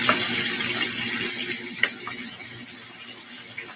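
Hamburger patties sizzling in a frying pan with a lot of liquid in it, a steady hiss that slowly dies down. A few light clicks of the metal spatula and tongs against the pan.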